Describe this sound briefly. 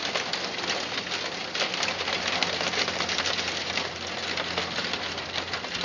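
Steady rain: a dense, even hiss of many small drops.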